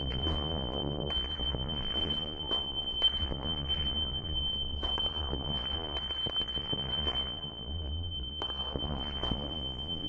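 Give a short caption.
A steady high-pitched ringing tone, the film's ear-ringing effect for a stunned, deafened soldier, held over muffled background noise.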